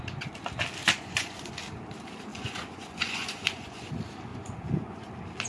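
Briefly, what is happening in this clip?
Cardboard box, packing tape and plastic bubble wrap being torn and handled: irregular crinkling and rustling with many sharp clicks.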